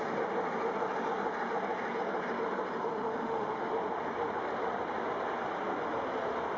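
Gauge 0 model steam locomotive and its passenger coaches running close by on the layout track: a steady noise of metal wheels rolling on the rails.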